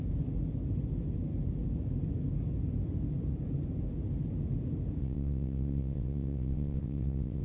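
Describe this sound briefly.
Steady cabin noise of an Airbus A321 in flight, heard from inside the cabin.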